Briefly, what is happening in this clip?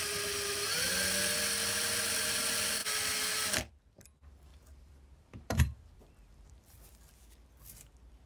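Small electric drill spinning a thin bit into the rusted rivet head on an old lighter's hinged lever, drilling it out.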